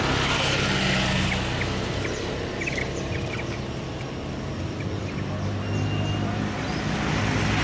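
Road traffic running steadily, with vehicles passing close and swelling up near the start and again at the end. Scattered short high chirps from small caged birds sound over it.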